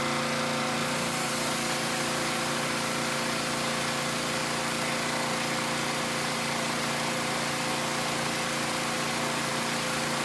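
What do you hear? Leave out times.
Pressure washer engine running steadily, with the hiss of high-pressure water jets from a rotary surface cleaner on concrete.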